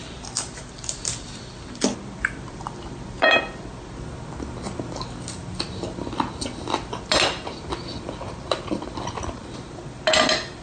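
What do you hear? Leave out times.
A person chewing and crunching crispy deep-fried bone-in beef short rib. Sharp clicks of utensils on a ceramic plate come now and then.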